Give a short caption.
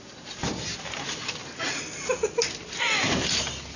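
Knocks, thumps and rattles of household items being shifted around in a cluttered cupboard.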